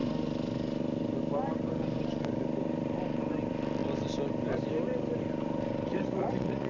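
A steady droning hum of several even tones, unchanging throughout, with faint voices talking over it.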